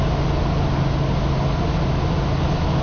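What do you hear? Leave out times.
Helicopter running in flight: a loud, steady drone of engine and rotors with a strong constant low hum.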